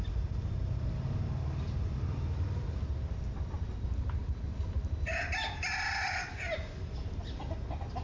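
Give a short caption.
A kitten eating dry kibble and wet food, with small scattered crunches over a steady low rumble.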